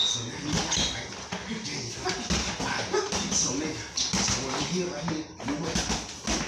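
Boxing gloves landing punches during sparring and pad work: sharp slaps and thuds coming irregularly, every second or so, among shuffling feet and voices.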